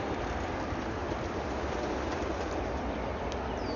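Distant hoofbeats of a racehorse galloping on a dirt track, under a steady background rumble.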